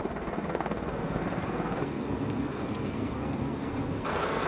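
UH-60 Black Hawk helicopter flying overhead, its rotor beating in a steady rhythm. About two seconds in, the sound cuts to the steady low hum of an idling coach bus engine. Just after four seconds it steps up to louder, brighter outdoor noise.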